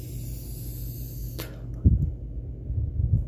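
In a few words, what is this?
vape pen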